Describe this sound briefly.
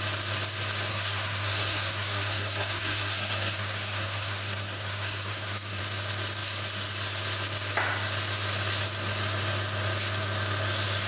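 A steady low machine hum under a constant hiss.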